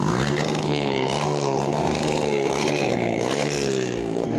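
Small motorcycle engines revving hard. The engine pitch climbs and drops several times as the bikes accelerate and shift, then settles to a steadier note near the end.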